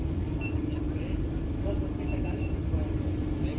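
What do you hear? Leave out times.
Steady low rumble and hum inside a Vande Bharat Express chair-car coach.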